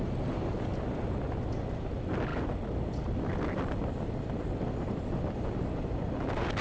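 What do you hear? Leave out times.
Heavy wind noise buffeting the microphone of a moving vehicle, a loud steady rush with several brief gusts, the vehicle's running mixed in underneath.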